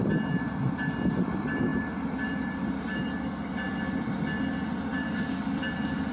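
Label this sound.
passenger train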